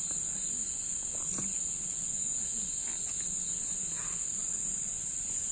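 Steady high-pitched chorus of night insects, crickets in kind, with a few faint taps in the middle.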